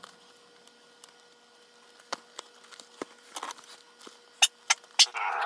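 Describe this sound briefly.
Leather lace being worked through a Wilson A2K baseball glove: faint handling taps.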